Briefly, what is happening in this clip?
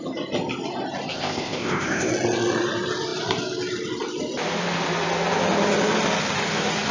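Hornby OO-gauge model train running on the layout: a small electric motor whirring with wheels rattling along the track.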